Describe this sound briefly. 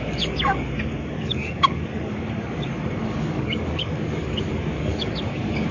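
Young chickens peeping in short, high, falling chirps scattered throughout.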